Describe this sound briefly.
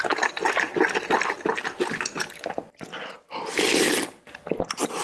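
Close-miked eating of spicy instant ramen noodles in broth: wet chewing and mouth clicks, with several loud slurps of noodles.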